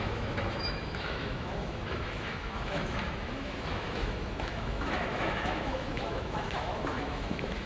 In der Stadtbibliothek. Der Klang von Bücherwagen und elektronischen Registriergeräten, Stimmen und Schritten in der ansonsten gedämpften Grundatmosphäre.
Inside the city library.
Projekt - Stadtklang//: Hörorte - topographic field recordings and social ambiences